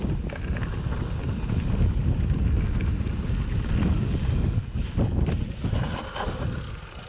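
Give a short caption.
Wind buffeting a bike-mounted microphone, with the rattles and knocks of a mountain bike riding over rough trail.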